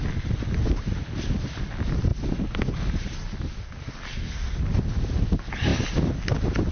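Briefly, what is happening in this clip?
Strong wind in a mountain snowstorm buffeting the camera's microphone.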